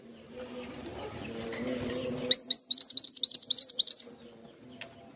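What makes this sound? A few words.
minivet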